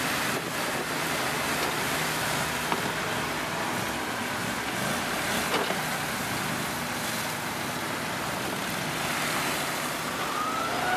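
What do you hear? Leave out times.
Argo 8x8 amphibious ATV engines running as they drive through a river, with water splashing.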